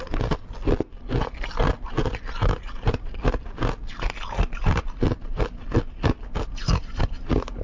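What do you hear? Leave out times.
Close-miked crunching of hard clear ice as it is bitten and chewed: a dense, irregular run of sharp cracks and crunches throughout.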